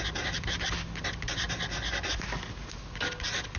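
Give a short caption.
Handwriting on paper, heard close up as faint scratching strokes that stop briefly now and then between words, over a low steady hum.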